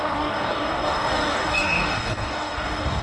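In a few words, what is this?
electric locomotive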